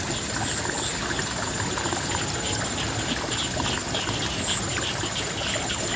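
Water trickling steadily through a small irrigation ditch. Over it runs a thin, steady high-pitched tone, and in the second half short high chirps repeat about three times a second.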